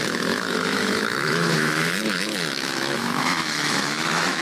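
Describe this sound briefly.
Several motocross bikes' engines revving as they ride the dirt track, the pitch repeatedly rising and falling with throttle and gear changes.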